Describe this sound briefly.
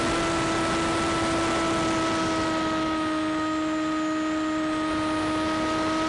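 Onboard sound of an AXN RC plane's electric motor and propeller.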